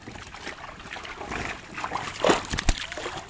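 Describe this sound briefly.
Fish thrashing and splashing in shallow water, crowded together inside a gill net, with hands scooping and slapping through the churning water.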